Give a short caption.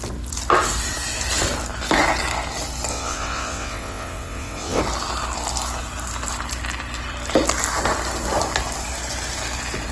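Wooden spoon stirring a thick mix of glutinous rice, coconut milk and brown sugar (biko) in an aluminium pot, with about seven sharp knocks of the spoon against the pot.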